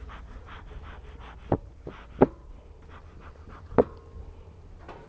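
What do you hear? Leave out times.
Wooden knocks as blocks are handled on a wooden hive lid, three sharp ones loudest, over a quick rhythmic rustle and a low wind rumble on the microphone.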